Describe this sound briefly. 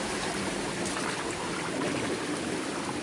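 Stream water rushing and swirling steadily through a small stone basin, with a few brief knocks and splashes from work in the basin.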